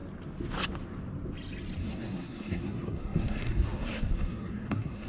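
Water lapping against a bass boat's hull, with wind on the microphone and a steady low hum underneath. Two sharp clicks come about a second in and near the end.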